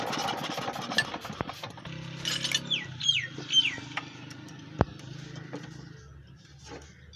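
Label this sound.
engine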